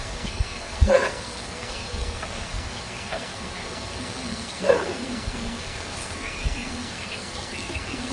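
An animal's short cry that falls in pitch, heard twice about four seconds apart. Faint bird chirps come near the end.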